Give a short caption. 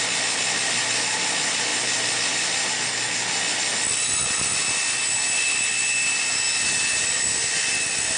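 Workbench-mounted table saw running and ripping thin wood strips.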